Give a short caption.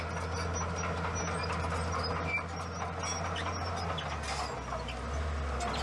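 Komatsu bulldozer's diesel engine running steadily under work, with clanking and a little squeal from the machine.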